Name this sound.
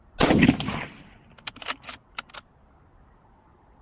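rifle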